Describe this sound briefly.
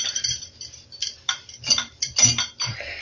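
Glass bangles clinking on the wrists as hands roll and press stiff puri dough into a log on a round rolling board, with soft knocks of the dough against the board.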